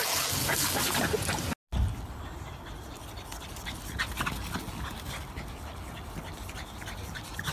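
Excited Siberian husky vocalising, noisy and breathy, for the first couple of seconds. After a sudden cut, only faint outdoor background remains, with a few light ticks.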